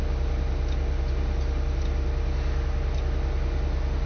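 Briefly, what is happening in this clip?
Tadano 180G-5 crane's engine running steadily, heard from inside the operator's cab: a loud, even low drone with a steady hum on top.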